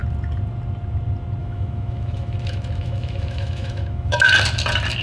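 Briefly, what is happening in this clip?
A shaken cocktail is strained from a metal shaker into a coupe glass: a soft trickle of liquid.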